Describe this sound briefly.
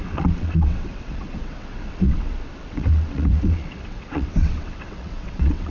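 Water lapping and slapping against a Hobie Outback's plastic kayak hull, with uneven low wind rumble on the microphone and a few sharp knocks.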